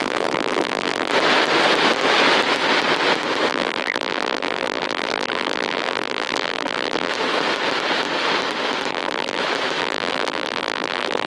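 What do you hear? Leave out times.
Fireworks going off.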